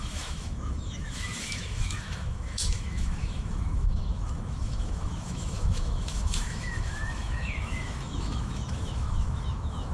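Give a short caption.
Lightweight tent being handled: nylon fabric rustling, with many sharp clicks as the inner tent's plastic clips are snapped onto the poles. Birds chirp faintly now and then.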